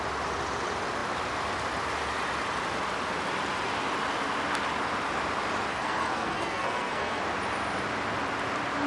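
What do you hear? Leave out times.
Steady road traffic noise.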